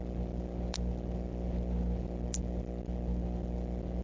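Steady low electrical hum on the nest-cam microphone, broken by two sharp clicks, a loud one about a second in and a softer one about a second and a half later.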